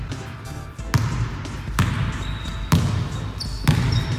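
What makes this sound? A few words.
basketball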